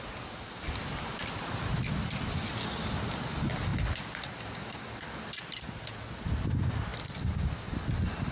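Scattered sharp clicks and light rattles of a fishing rod being handled and a steel tape measure being drawn out along it, over low, uneven rumbling noise.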